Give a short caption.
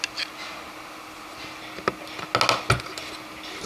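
3D-printed plastic parts handled and clicked together as a printed rail is fitted onto a miniature table saw.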